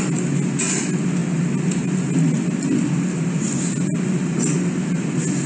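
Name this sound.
background hum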